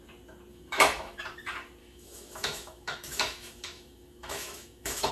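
A spatula scraping down the sides of a stand mixer's stainless steel bowl of cream cheese batter while the mixer is stopped: a string of short scrapes and knocks against the metal, the loudest about half a second in.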